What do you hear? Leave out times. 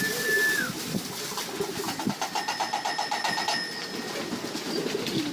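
Racing pigeons cooing throughout from the wire loft.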